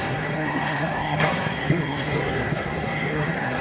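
Steady indoor room noise: a low hum and even hiss with a few faint steady tones, and a single sharp click about one and a half seconds in.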